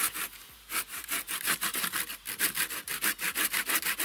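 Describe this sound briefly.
Hand saw cutting through a log in quick back-and-forth strokes.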